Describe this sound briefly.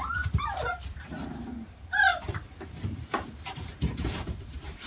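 XL bully puppies giving short, high-pitched cries while play-fighting.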